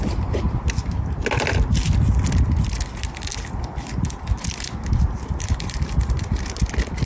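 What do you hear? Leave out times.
Close crinkling and many scattered sharp clicks of small objects being handled.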